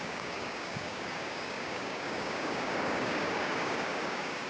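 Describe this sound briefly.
Outdoor ambience.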